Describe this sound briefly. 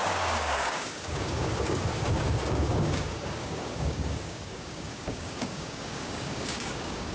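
Ford Expedition SUV's engine winding down as it pulls to a stop on wet sand.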